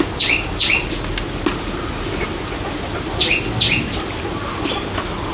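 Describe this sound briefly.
A small bird chirping in quick runs of short, sharp, falling notes, in three bouts, over a steady low background hum.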